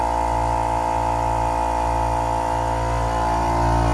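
Kobalt portable air compressor running out in the open, without its silencer box: a steady, pretty loud running noise with a strong whine over a low hum.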